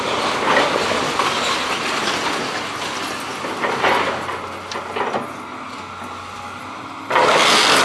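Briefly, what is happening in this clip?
Excavator demolishing a shingled wooden roof: repeated bursts of crunching, cracking and breaking wood and roofing over the machine's steadily running engine.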